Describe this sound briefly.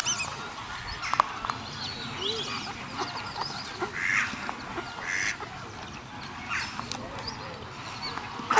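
Black swans and ducks calling, many short calls scattered throughout.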